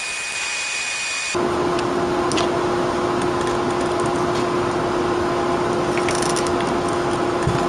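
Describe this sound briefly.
Steady hiss with a thin high whine, broken by a few faint clicks and taps from a hot glue gun and fabric being handled.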